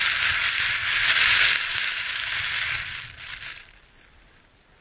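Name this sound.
climbing rope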